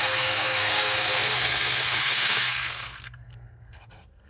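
Cordless electric ratchet running, spinning out a 10 mm intake-manifold bolt with a steady motor whine. It stops about three seconds in, followed by a few faint clicks.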